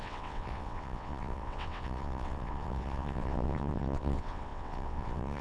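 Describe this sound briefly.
Riding a Raleigh MXR DS 29er mountain bike on a tarmac road, with wind buffeting the chest-mounted action camera's microphone in uneven gusts over the rolling of the tyres.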